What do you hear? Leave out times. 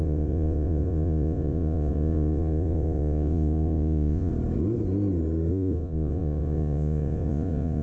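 Yamaha FZ6's 600cc inline-four engine heard from the rider's seat while riding slowly through town.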